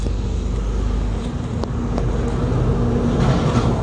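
Kubota E7 single-cylinder horizontal diesel engine on a walking tractor running steadily, with a few sharp clicks; a steady hum gets a little louder from about halfway.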